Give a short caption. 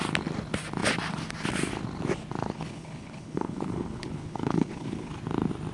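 Domestic cat purring close up, a continuous low purr rising and falling in a steady rhythm.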